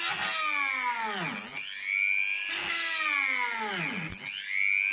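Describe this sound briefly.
High-speed rotary tool in a drill stand drilling a row of small holes in a wooden strip.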